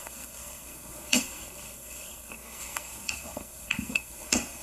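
Sharp clicks and knocks of a wooden rolling pin against a floured wooden board as pierogi dough is rolled out: one about a second in, then a run of several in the last two seconds.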